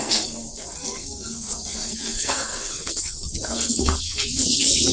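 Coke poured from a bottle into a bathtub: the stream splashes and fizzes on the tub floor, getting louder and more hissing toward the end.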